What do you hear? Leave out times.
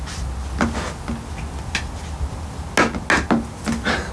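Objects being handled and moved about: scattered knocks, rubs and light clinks.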